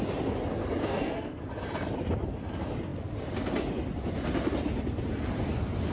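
A double-stack container freight train rolling past close by: a steady rumble of the well cars, with wheels clicking over the rail joints about twice a second.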